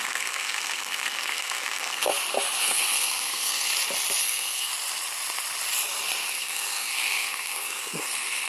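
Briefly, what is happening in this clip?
Meat sizzling in a steel frying pan on a Swedish fire torch, with scattered pops and crackles from the fat and the burning log.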